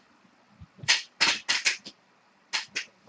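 Trading cards being handled and tapped down onto a stack on a table: a string of short, sharp clicks and taps in uneven clusters, about eight in all.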